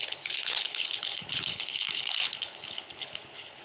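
Foil-and-paper KitKat wrapper crinkling and crackling as it is torn and peeled open by hand. The crackling fades about two and a half seconds in.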